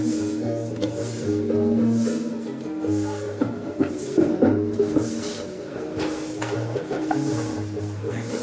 Rahba Kedima, Marrakech, Marokko - market cleanup, Gnawa sound
sounds of the outside market cleanup, only a few people are on the streets of the Mediana. the 12h radio peformance curated by artists Berit Schuck and Julia Tieke reaches its last hour.
(Olympus LS5)